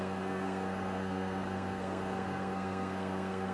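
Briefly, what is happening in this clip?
A steady electrical hum made of several held tones, with the lowest the loudest. It is unchanging throughout, and nothing else stands out.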